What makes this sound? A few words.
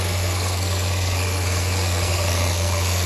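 tractor engine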